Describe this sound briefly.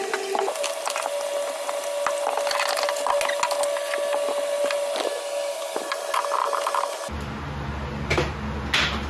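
Many sharp clicks, knocks and rattles from cables, plugs and desk items being handled at a desktop computer.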